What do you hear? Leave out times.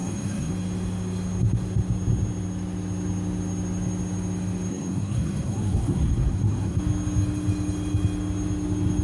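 A steady low electrical hum, with bumps and rustling as the phone is handled close against a puppy's fur.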